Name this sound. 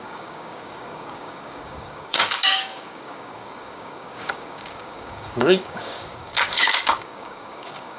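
air rifle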